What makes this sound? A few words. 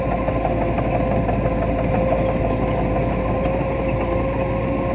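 diesel engine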